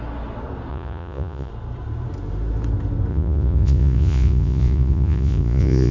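Low, uneven rumble picked up by a phone's microphone, growing louder about two and a half seconds in.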